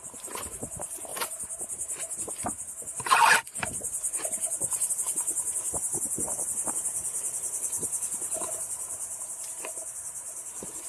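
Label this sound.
insects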